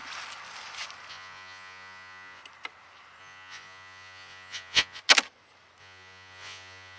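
A metal hive tool knocking and clicking against the wooden hive box: scattered light clicks, then a quick cluster of sharp, loud knocks about five seconds in.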